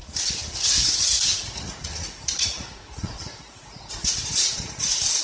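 Rustling and light crinkling of thin aluminium butterfly cut-outs, made from soda cans, as they are picked up and shuffled by hand, in several short spells, with soft low knocks of the pieces and hands against the table.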